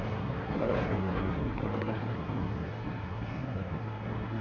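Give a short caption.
Busy city street traffic: engines of motor tricycles and cars running steadily close by.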